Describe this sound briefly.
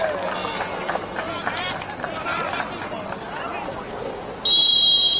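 Players shouting on a football pitch, dying down to field ambience.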